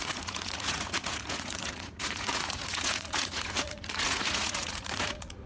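Clear plastic packaging around a mesh laundry bag crinkling irregularly as it is handled, with a brief pause about two seconds in.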